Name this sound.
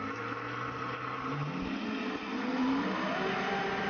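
RC boat motor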